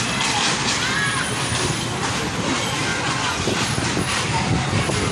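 Bumper-car ride din: a steady noisy rumble of the electric bumper cars running over the floor, with repeated knocks and clatter, and faint voices calling out in the background.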